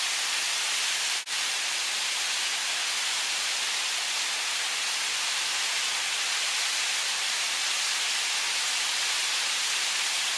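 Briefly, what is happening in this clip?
A small mountain-stream waterfall rushing over rock ledges.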